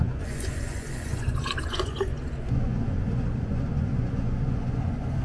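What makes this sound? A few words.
running water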